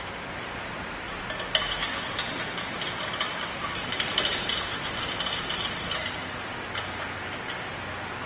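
Metal bolts and an L-shaped hex key clinking and clicking against the table top as the bolts are dropped into their holes and turned. The clinks start about one and a half seconds in, come thick and fast for several seconds, then thin out to a few single clicks, over a steady hiss.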